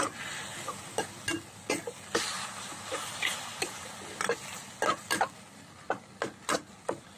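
Metal wok spatula scraping and clinking against a stainless steel wok as minced beef is stir-fried down until dry: more than a dozen irregular clinks, with a faint sizzle of the meat in oil underneath.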